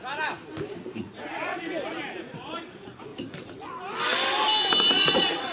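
Players shouting to one another on a grass football pitch. About three and a half seconds in comes a loud rush of noise and a shrill referee's whistle held for about a second.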